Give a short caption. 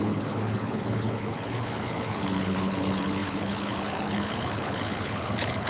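Road traffic: motor vehicles running and passing.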